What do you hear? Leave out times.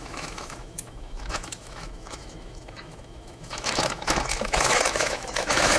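Frosted plastic packaging bag crinkling and rustling as it is peeled open and handled.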